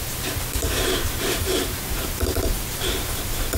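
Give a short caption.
A handful of faint computer mouse clicks, two of them coming as quick pairs like double-clicks, over a faint steady low hum.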